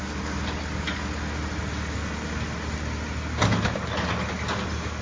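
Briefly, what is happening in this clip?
Åkerman tracked excavator's diesel engine running steadily as it works its boom and bucket.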